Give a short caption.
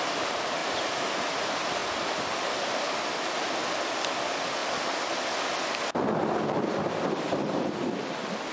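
Steady rushing of wind and small sea waves.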